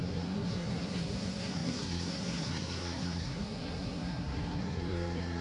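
Speedboat engine running steadily at high speed, with wind and rushing water on top.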